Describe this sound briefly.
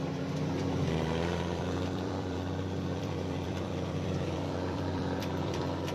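Deutz-Fahr Agrotron M650 tractor's six-cylinder diesel engine running steadily as the tractor drives across the field, heard from inside the cab.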